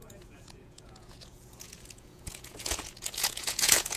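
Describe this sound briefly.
Foil trading-card pack wrappers crinkling and being torn open by hand, in several bursts with quieter gaps between.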